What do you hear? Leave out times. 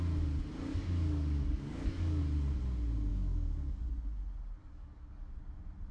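1998 Toyota Supra Twin Turbo's 3.0-litre twin-turbo inline-six idling, heard first at the open engine bay.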